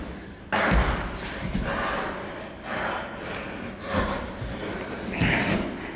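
Heavy, strained breathing and gasps of two grapplers straining in a submission hold, coming in repeated surges. A thump of bodies shifting on the mat about a second in.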